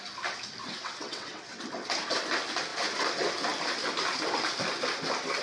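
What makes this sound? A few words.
water splashing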